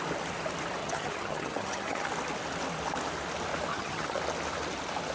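Shallow stream babbling steadily over stones, with small splashes and one louder splash about halfway through.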